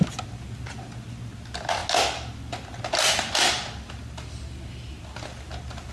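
Sharp plastic clacks from a toy foam-dart blaster being handled and loaded: two quick pairs of clacks, about 2 seconds in and again about a second later, typical of a magazine seating or the priming slide being racked back and forward.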